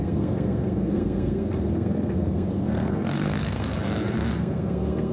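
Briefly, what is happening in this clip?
Small single-cylinder underbone motorcycle engines running, with a few throttle blips that rise and fall in pitch.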